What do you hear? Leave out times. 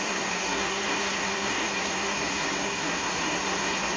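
Steady electrical hum over an even hiss, with no change throughout: room tone.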